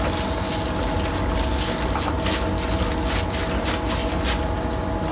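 Wet squishing and crinkling as seasoned napa cabbage kimchi is pressed and packed into a plastic container by a hand in a thin plastic glove, in a string of irregular soft crackles. A faint steady hum runs underneath.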